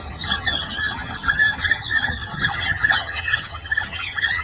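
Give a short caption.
A pack of smooth-coated otters fighting, many animals squealing and chirping over one another in a constant, high-pitched, overlapping din: aggressive territorial calling between rival family groups.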